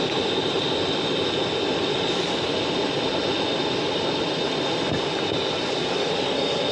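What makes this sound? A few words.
camp stove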